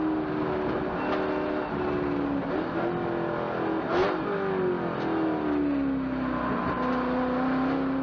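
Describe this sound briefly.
Spec Corvette's V8 engine at race pace, heard from inside the car.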